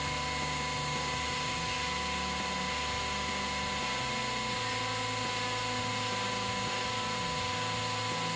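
Hydraulic press pump running steadily as the ram descends: a low hum with a steady high whine.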